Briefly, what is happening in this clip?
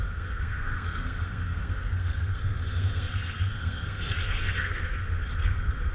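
Go-kart running flat out, a steady whine under a constant low rumble of vibration.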